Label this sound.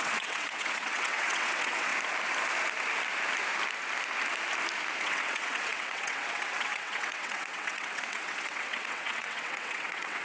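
applause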